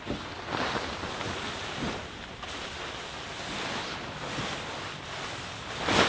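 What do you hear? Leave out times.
A large tarp rustling and swishing as it is pulled over a pickup truck's camper shell.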